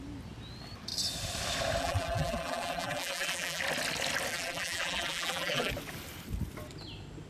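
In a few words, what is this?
pouring water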